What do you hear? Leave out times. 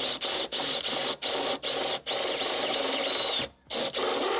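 Handheld power drill boring out an 8 mm hole in a carpeted ply panel.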